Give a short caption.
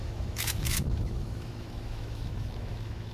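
Wind gusting on the microphone.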